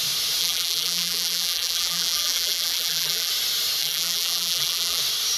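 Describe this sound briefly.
Three-spindle STM1325-3T CNC router spindle running at speed and routing a groove profile into a wooden cabinet door panel: a loud, steady cutting hiss with a thin high whine.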